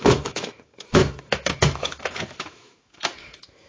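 Hard plastic VHS cassettes clattering as they are handled and knock together: a quick run of sharp clacks, another run about a second in, then one more click near the end.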